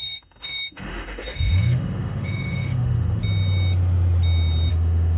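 S197 Ford Mustang engine cranked and started: the starter turns briefly, the engine catches with a short rev flare about one and a half seconds in, then settles to a steady idle. A door-ajar warning chime beeps throughout, about twice a second at first, then about once a second.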